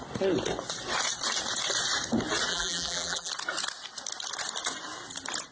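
Foil Pokémon booster pack wrapper crinkling and crackling in the hands as it is picked at to tear it open; the pack is not opening easily.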